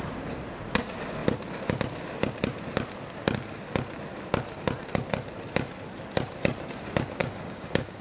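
Ligurian mortaletti, small black-powder mortars fired in a chain along the ground, going off as a rapid, uneven series of sharp bangs. After a single bang at the start and a short lull, they pick up to roughly three bangs a second.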